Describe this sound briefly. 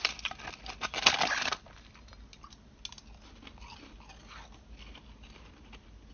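Close-miked crunching and chewing of soft, powdery ice.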